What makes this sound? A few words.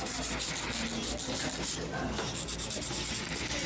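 nail file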